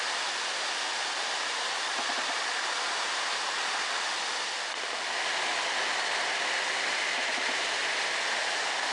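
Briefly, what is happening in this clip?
Diesel engines of heavily loaded light trucks labouring up a steep grade in low gear, heard from a distance.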